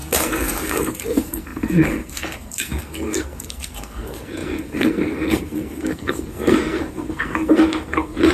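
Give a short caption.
A person biting into and chewing a fried vegetable samosa, with quiet, irregular crunches and mouth clicks.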